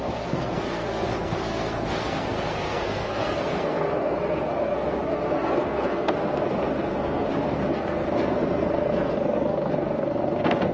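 A steady motor drone, with a steady hum that comes in about three and a half seconds in.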